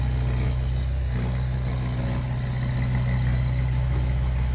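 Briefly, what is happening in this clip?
Heavy diesel engine of a construction machine running steadily at a constant low pitch.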